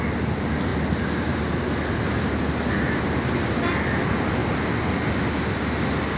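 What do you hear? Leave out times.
Steady noise of road traffic.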